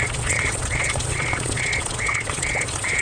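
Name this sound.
mole cricket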